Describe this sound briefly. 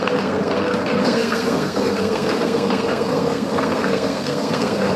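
Mini-330 poultry plucker running: its electric motor hums steadily while the spinning disc tumbles small birds against the rubber plucker fingers, with water sprayed into the drum from a hose.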